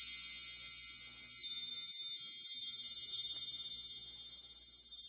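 Intro sting of shimmering, bell-like chime tones ringing high and sustained, with a scatter of quick bright pings over them, slowly fading away near the end.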